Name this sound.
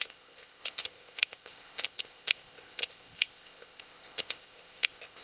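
locomotive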